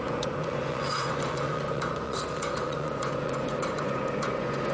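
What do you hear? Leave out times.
Car cabin noise while driving: a steady engine and road hum, with scattered light clicks and ticks.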